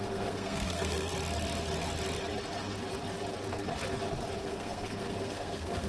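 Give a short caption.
Benchtop drill press running steadily, its motor and spindle humming, while a fine bit bores stitching holes through a leather sheath face.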